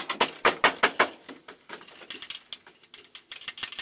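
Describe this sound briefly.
Bursts of rapid metallic clicking and rattling from tools and metal parts being worked by hand.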